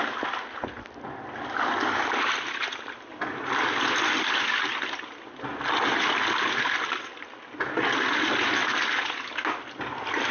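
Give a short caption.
Walton WWM Q80 top-loading washing machine in its wash cycle.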